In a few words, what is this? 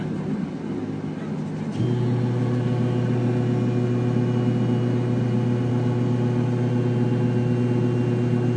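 machine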